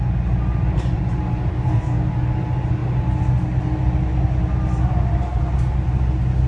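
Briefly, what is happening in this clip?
Dubai Metro driverless train running at speed on an elevated track, heard from inside the car: a steady low rumble with a thin, even whine over it.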